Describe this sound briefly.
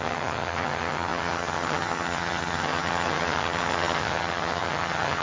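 Steady background road-traffic noise: an even hiss with a faint low hum underneath.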